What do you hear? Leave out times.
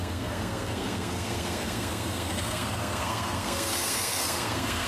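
Steady machinery hum and clatter in the engine room of the 1906 paddle steamer Schiller as its steam engine is opened up to go ahead.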